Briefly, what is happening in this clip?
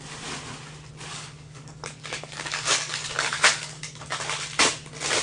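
Hands handling a cardboard trading-card box and tearing open a silver foil card pack: irregular crinkling, scraping and tapping as the wrapper is opened and the stack of cards is set down on the table. A steady low hum runs underneath.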